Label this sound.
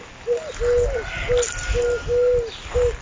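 bird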